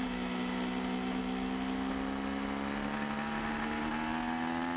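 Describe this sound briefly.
Motorcycle engine at speed on a track, heard from a camera mounted on the bike. Its pitch repeatedly climbs under acceleration and falls off into corners, with several abrupt drops in pitch at gear changes.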